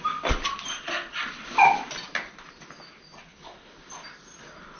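A dog whimpering in a few short, high whines, the loudest about two seconds in, among scattered light clicks and scrapes.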